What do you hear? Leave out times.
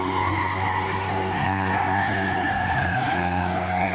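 A fire engine's diesel running as it pulls out.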